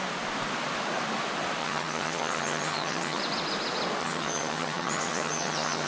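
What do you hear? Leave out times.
The Vartry River rushing over rocks.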